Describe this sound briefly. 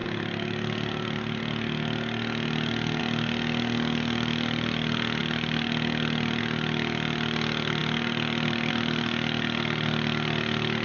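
Garden pulling tractor engine running at a steady speed, gradually growing louder.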